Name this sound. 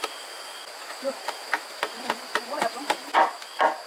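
wood striking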